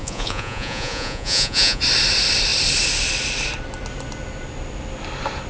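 A person breathing close to the microphone: two short puffs of breath, then a longer exhale lasting nearly two seconds, over a faint steady low hum.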